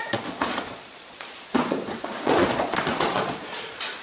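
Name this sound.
cat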